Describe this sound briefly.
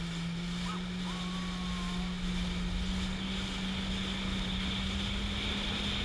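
Jet ski engine running at a steady cruising speed over a rush of water spray and wind.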